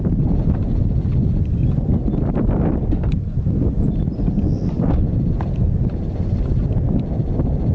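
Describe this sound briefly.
American bison herd running in a stampede.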